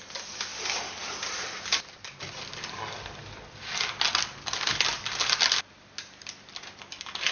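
Large kitchen knife cutting down through a slab of chocolate-ganache-topped caramel shortbread, giving a crackling, crunching scrape with many small clicks as the blade presses through the set chocolate and the crumbly shortbread. The cutting comes in a few long passes.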